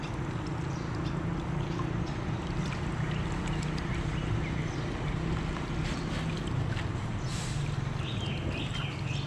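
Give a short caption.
A small boat engine idling with a steady low drone, with splashing and dripping as a gill net is hauled up out of the river by hand.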